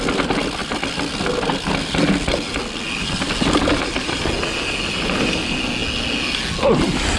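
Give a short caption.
Propain Tyee downhill mountain bike ridden down a dirt trail: continuous tyre noise over dirt, roots and stones, with knocks and rattles from the bike over bumps.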